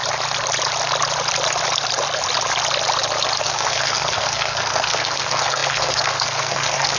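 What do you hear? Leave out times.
Water spouting from clay-pot fountains and splashing into a small pond, a steady trickling and pouring.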